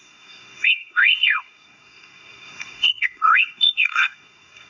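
Clear whistled notes: a short rising whistle and a longer whistle that rises and then falls, then a quick run of short stepped whistles, with a brief harsh chirp about four seconds in.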